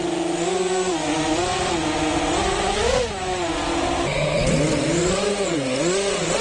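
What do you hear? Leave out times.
FPV racing quadcopter's motors and propellers whining, the pitch rising and falling constantly as the throttle is worked in fast flight.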